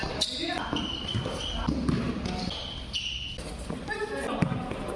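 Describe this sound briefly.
A basketball bouncing on a hard court during a pickup game, with short sharp impacts and players' voices calling out.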